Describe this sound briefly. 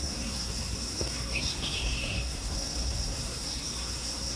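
Outdoor summer ambience: a steady, high-pitched insect trill with a slight pulse.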